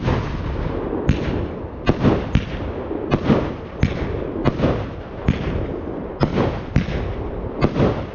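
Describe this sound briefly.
Aerial firework shells launched and bursting in rapid succession.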